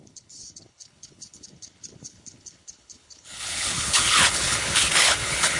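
Periodical cicadas calling in short high pulses, about three a second. About three seconds in, a shop vac starts up: a loud rushing suction noise over a low motor hum that drowns the insects.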